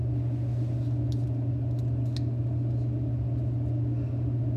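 Steady low mechanical hum in a small tiled room, with a few light clicks between one and two and a half seconds in.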